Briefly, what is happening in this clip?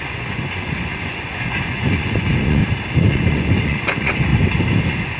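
Distant freight train of tank cars rolling past as a steady rumble and hiss.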